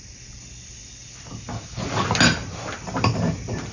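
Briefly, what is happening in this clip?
Metal hand tools and fittings handled and set down: scattered clinks and knocks.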